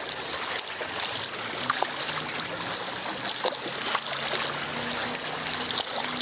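Water trickling and splashing along a kayak's bow and off the paddle blades as it is paddled, with small scattered drips.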